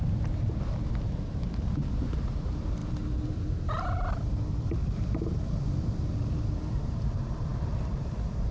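Wind buffeting the microphone, a steady low rumble, with one short cat meow about four seconds in.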